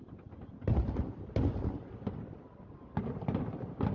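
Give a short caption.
Aerial fireworks shells bursting in rapid succession: a dense, unbroken run of booms and crackling, with several louder bangs standing out.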